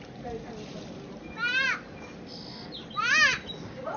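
A high voice calling a warbling "woo" twice, about a second and a half apart, each call short and loud.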